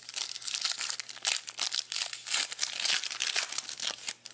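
Red foil wrapper of a 2011 Donruss Elite football card pack being pulled open by hand, a dense crinkling that stops near the end.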